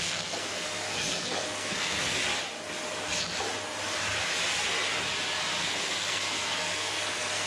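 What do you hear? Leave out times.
Electrolux canister vacuum cleaner running steadily, a constant motor whine under a rushing hiss of suction. The hiss brightens and wavers as the hose nozzle is worked along the wooden floor, with a few short knocks.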